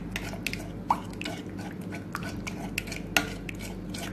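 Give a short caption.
Metal spoon clinking and scraping against a steel saucepan while stirring a thick white sauce to break up its lumps, in irregular light clicks. A low steady hum runs underneath.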